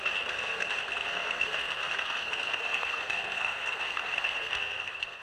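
An audience applauding, a dense crackle of many hands clapping, with a steady high-pitched whine running through it. It cuts off suddenly near the end.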